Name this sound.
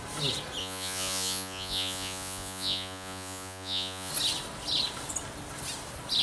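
bird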